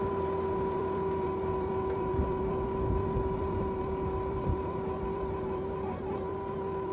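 Trencher's diesel engine running steadily under load while digging, with a constant whine over a low rumble.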